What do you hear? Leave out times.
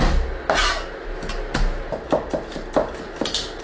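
A cod steak sizzling in hot oil in a frying pan with a steady hiss.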